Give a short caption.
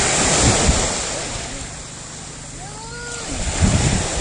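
Surf breaking and washing up a pebbly shore, with wind rumbling on the microphone.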